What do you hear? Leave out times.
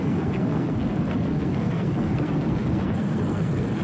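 Hailstorm with heavy rain in strong wind: a loud, continuous rush with many sharp ticks of hailstones striking, and wind buffeting the microphone.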